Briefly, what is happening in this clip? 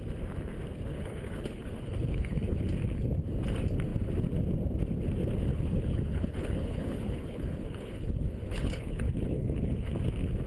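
Wind rushing over a helmet-mounted camera's microphone and the Marin Quake 7.3 downhill bike's tyres rumbling on a dirt trail at speed, the rumble swelling and easing as the pace changes. A few sharp knocks from the bike over bumps.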